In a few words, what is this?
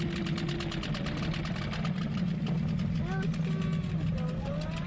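outboard motor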